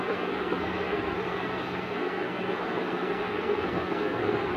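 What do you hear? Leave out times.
Steady rushing background noise with a constant low hum, unchanging throughout.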